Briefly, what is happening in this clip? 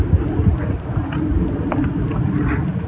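Hoofbeats and tack of a ridden Thoroughbred moving around a sand arena: a run of light, irregular clicks over a low rumble.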